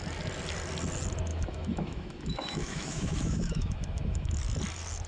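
Spinning reel being cranked as a hooked crappie is reeled in, with small clicks over a steady low hum.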